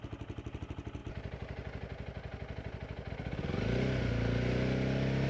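Honda CRF300L Rally's single-cylinder engine through an aftermarket MotoX exhaust with titanium end can, baffle fitted: a steady pulsing idle, then about three and a half seconds in the revs rise quickly and are held steady at 4,500 rpm for a static noise test.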